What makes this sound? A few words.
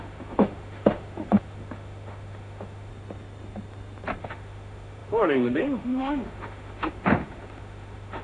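footsteps, door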